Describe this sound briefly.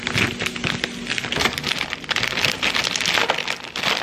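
Plastic candy bag crinkling and rustling in the hands as it is opened and gummy candies are shaken out of it, an irregular run of fine crackles.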